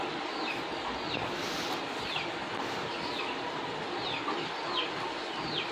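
A bird chirping repeatedly: short falling chirps, roughly two a second, over a steady low hiss, with a couple of faint clicks.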